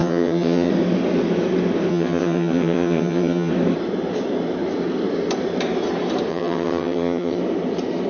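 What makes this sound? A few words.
forge burner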